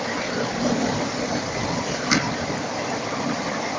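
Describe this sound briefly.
Mountain stream water rushing steadily over rocks, a constant even rush.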